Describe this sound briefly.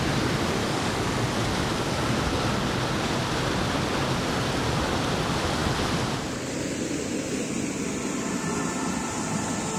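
Rushing water of a rocky mountain stream tumbling over boulders in small cascades, a steady hiss and splash.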